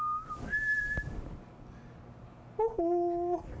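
A person whistling two short held notes, the second higher than the first, followed near the end by a short held voiced note.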